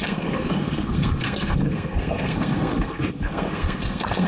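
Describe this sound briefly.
Water sloshing and lapping with small irregular splashes, from movement through shallow floodwater.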